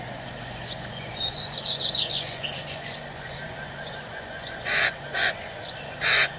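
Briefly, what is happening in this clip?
Fledgling common grackle begging for food with runs of rapid, squeaky calls. Short sharp clicks come singly and in quick pairs throughout.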